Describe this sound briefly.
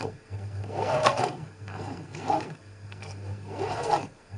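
Husqvarna Viking 2000 sewing machine in its low reduction gear, sewing slowly in reverse to lock the stitch through six layers of heavy vinyl with thick Tex 135 thread. The motor hums and whines up and down in a few short runs.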